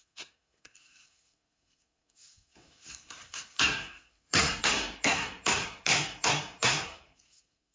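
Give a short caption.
Hand tools working a wooden hammer handle and its wedge.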